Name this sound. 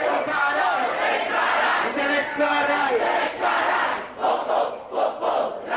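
crowd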